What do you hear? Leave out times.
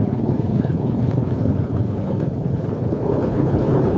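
Motorcycle engine running steadily while riding, with wind buffeting the microphone.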